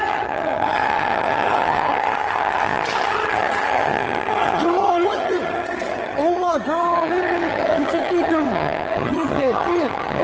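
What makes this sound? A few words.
crowd shouting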